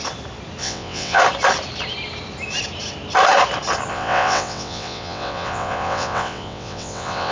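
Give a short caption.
Tamiya Midnight Pumpkin electric RC monster truck driving over dirt and leaf litter: its motor and gears whir in spells as it moves, with tyres crunching and several sharp knocks from bumps.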